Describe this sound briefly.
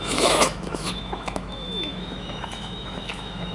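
A man slurping ramen noodles off a fork.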